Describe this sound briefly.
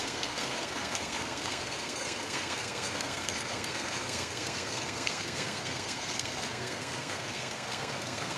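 Steady rain falling on a terrace and its potted plants: an even hiss of rain with a few sharper drop ticks here and there.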